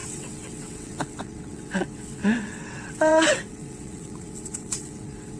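A short, loud vocal sound from a person, like a throat-clearing or sneeze, about three seconds in, with a few quieter short vocal noises just before it, over a steady low hum.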